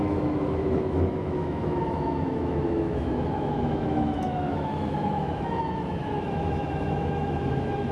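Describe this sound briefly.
Keikyu 1000 series train with a Siemens GTO VVVF inverter, its traction inverter singing in stepped tones that glide downward over the steady rumble of the running train, as it slows under regenerative braking.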